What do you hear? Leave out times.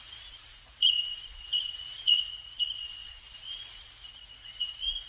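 Bell miners calling: a steady high ringing of many overlapping bell-like notes.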